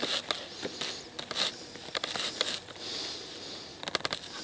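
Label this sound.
handling noise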